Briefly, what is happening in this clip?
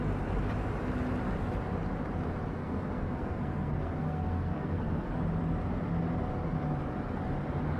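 Street traffic: car engines and tyres passing over a steady low hum.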